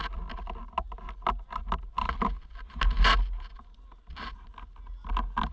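Low wind rumble on an action camera's microphone, with irregular scrapes and knocks close to it, the loudest about two and a half seconds in.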